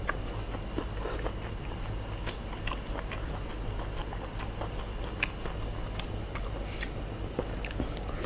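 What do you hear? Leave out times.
Close-up chewing and biting of lamb intestine stuffed with meat: a steady run of small clicks and crunches of the mouth working through the casing. A steady low hum lies underneath.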